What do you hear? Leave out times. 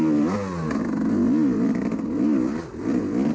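Dirt bike engine being ridden on an enduro trail, revving up and dropping back over and over as the throttle is worked.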